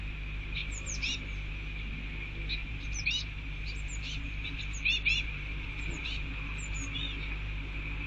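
Blue tit fledglings calling: short, high, thin chirps in small irregular clusters, over a steady low electrical hum.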